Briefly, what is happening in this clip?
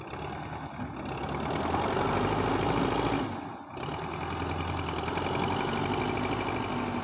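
Diesel tractor engine running and revving up and down repeatedly while it works a front-end loader.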